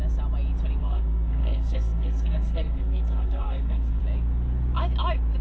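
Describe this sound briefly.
A man and a woman talking over the steady low rumble of a McLaren 570S Spider on the move with its roof down.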